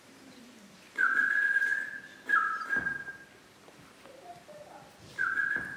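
Three whistled notes: each steps quickly up and is then held at one steady high pitch, the first for about a second, the next two shorter, with a longer gap before the last.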